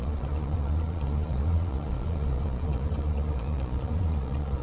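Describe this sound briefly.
Steady low engine and road noise from inside the cab of a Volvo semi truck cruising at highway speed.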